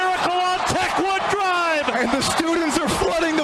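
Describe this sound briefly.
Loud, long-held yells from excited voices over a cheering stadium crowd.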